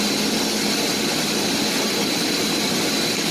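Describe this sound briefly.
Steady mechanical hum and hiss of running machinery with a thin high whine.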